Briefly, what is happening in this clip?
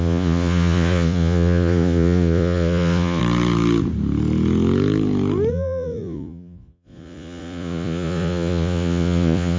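Quad bike (ATV) engines revving up and down as the quads splash through deep muddy water, the pitch rising and falling repeatedly.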